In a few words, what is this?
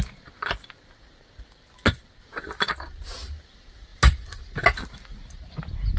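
impacts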